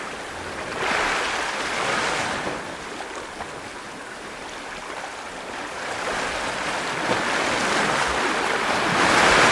Kıran Mahallesi, Menteşe/Muğla, Turkey - Waves 2
Karya Beach Camp, night time, sounds of waves by the rocks
Unnamed Road, Menteşe/Muğla, Turkey